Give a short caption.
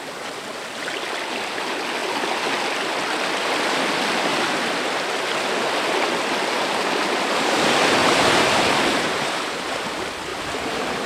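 Small sea waves breaking and washing up onto a sandy beach.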